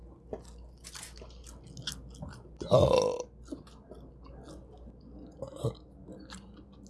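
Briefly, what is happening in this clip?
Close-miked biting and chewing of a cheesy pizza slice, with scattered small wet mouth clicks and crackles.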